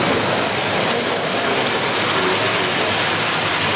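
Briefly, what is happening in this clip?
Electric model trains running on a layout.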